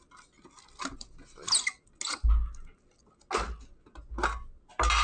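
Cardboard hockey card box and its packaging being handled and opened: rustling and scraping, with a few dull knocks.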